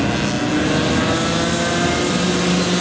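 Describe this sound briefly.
Several racing go-kart engines running at speed, their pitch climbing and falling as the karts accelerate out of corners and back off into them, with several engine notes overlapping.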